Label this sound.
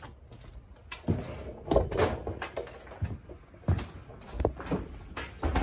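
thumps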